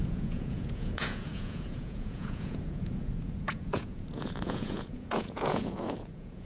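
Small metal spice tins clicking and scraping as they are handled beside the pan, with several sharp clicks and a longer scraping run about halfway through. Under it, a steady low rumble of hurricane wind buffeting the hut.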